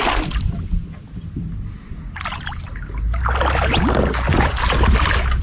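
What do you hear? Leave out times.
A hooked redfish thrashing and splashing at the water's surface in two bouts.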